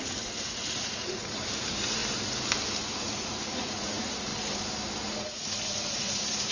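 Raw minced-meat kebabs sizzling steadily on a hot ridged grill plate, with a single light click a little under two and a half seconds in.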